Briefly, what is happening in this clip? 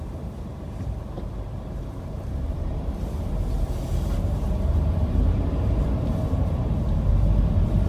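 Car driving in city traffic: a low engine and tyre rumble, quiet while stopped at a red light.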